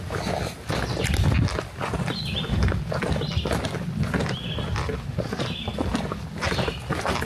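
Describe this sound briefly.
Footsteps of hikers walking steadily on a dry, leaf-littered forest trail, with the sharp ticks of trekking pole tips striking the ground in rhythm with the stride.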